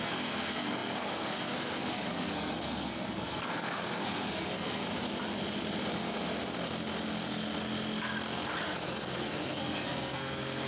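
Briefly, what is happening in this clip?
Building works noise: machinery running without a break, with a constant hum, and a few short knocks scattered through.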